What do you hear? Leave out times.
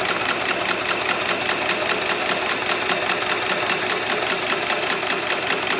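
HIGHTEX #7273PLK programmable automatic pattern sewing machine stitching a heavy camouflage military belt: the needle runs at a fast, steady rate of stitches, with a steady high-pitched whine over it.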